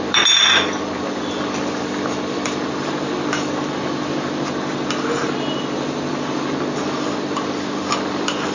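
A single sharp metal clink of a kitchen utensil about half a second in, with a short ring. After it, a steady low hum with faint scattered ticks under a pan of milk and rice simmering on a gas stove.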